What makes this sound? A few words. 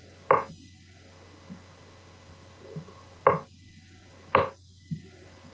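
knock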